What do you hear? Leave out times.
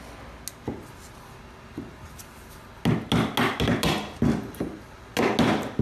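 Wooden mallet striking a chisel into the edge of a cedar board.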